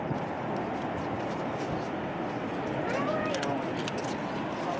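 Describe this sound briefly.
Indistinct chatter of several people over a steady background rush.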